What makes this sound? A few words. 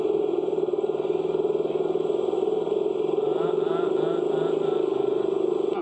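motorcycle engine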